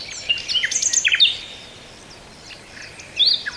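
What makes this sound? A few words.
bird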